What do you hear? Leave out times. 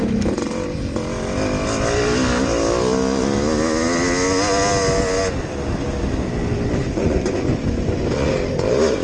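1980 Yamaha YZ465G's two-stroke single-cylinder engine revving under race throttle.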